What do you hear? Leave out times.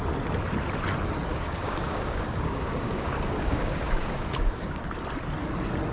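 Harbour water washing and lapping against a sandstone rock ledge, with wind on the microphone.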